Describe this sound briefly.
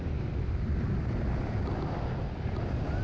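Airflow rushing and buffeting over the microphone of a wing-mounted camera on a hang glider in flight, with a few faint scattered ticks.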